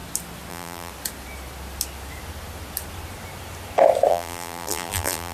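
Handling sounds: faint scattered clicks about once a second, then a louder knock about three and a half seconds in, followed by a few more clicks.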